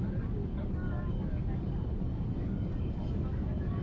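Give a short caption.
Steady cabin noise of a Boeing 747-400 in flight: an even, deep rumble of its four turbofan engines and the airflow over the fuselage, with a faint thin whine above it.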